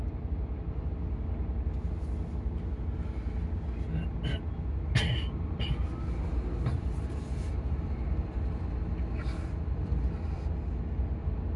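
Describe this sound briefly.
Steady low engine rumble of heavy vehicles and machinery working the ferry's cargo.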